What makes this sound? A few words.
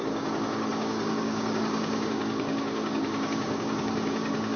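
mechanical roar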